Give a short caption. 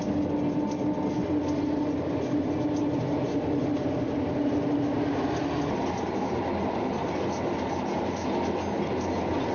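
Interior of a 1913 Oslo tram car running on rails.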